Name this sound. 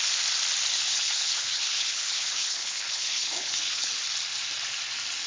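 frying chicken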